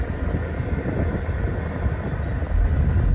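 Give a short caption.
Low rumble of a 2003 Mercedes-Benz CL55 AMG driving, heard from inside the cabin: its supercharged 5.4-litre V8 and tyre noise while cruising.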